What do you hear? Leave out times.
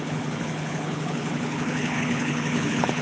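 International 1100C pickup's 304 V8 idling steadily.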